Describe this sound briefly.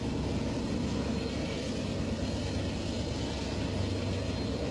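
Freight train's diesel locomotives running, a steady loud drone with no break.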